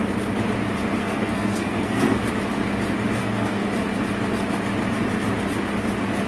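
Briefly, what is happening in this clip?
Steady machine hum with an even rushing noise, while mozzarella is rasped on a hand grater.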